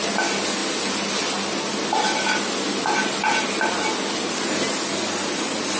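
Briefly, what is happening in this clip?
A wooden spatula scraping and knocking against a metal frying pan as roasted mawa is pushed out onto a plate.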